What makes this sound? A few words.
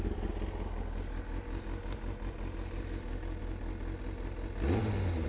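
motorcycle engine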